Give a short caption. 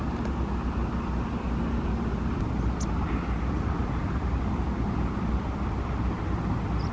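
Steady low outdoor rumble.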